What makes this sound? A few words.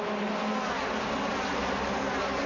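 race cars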